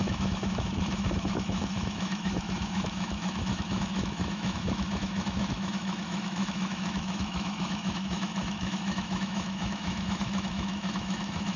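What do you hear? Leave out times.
UMS 7-90 90cc seven-cylinder radial petrol engine running steadily on a test stand, turning a 24x10 propeller.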